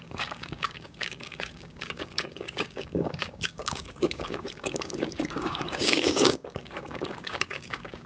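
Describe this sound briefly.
A person eating wide Korean glass noodles (dangmyeon) in a spicy sauce: wet chewing and smacking throughout.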